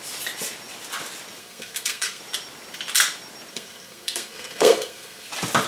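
Handling noise from a small boxed product being turned and moved in the hands: soft rubbing and a few light clicks, then one sharp knock just before four and a half seconds in.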